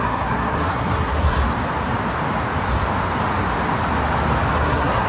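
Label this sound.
road traffic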